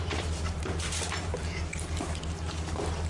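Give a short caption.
Irregular clicks and taps of small metal parts, screws and brackets being handled while assembling an aluminium extrusion frame, over a steady low hum.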